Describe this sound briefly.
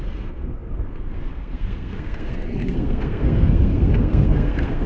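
Wind buffeting the microphone: a loud, surging rumble of noise.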